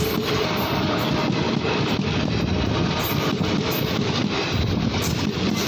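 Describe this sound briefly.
Indian Railways passenger coaches passing close by at speed.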